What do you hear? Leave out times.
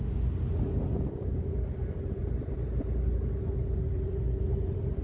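Fast ferry under way: its engines give a steady low drone with a constant hum, while wind rushes over the microphone and the wake churns and hisses behind the stern.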